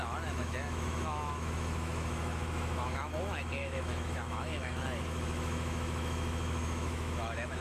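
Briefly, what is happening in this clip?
A boat's engine running steadily while the boat is under way at sea: a continuous, even low drone.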